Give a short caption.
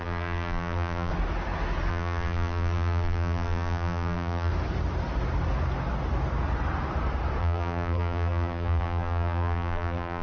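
Distant road traffic from a highway below a high balcony: a steady low rumble of passing cars and trucks, with gentle swells as vehicles go by.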